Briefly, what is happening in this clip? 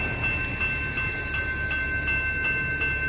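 Railway level-crossing bells ringing in a rapid, even pulse while the boom gates are down, over a low rumble.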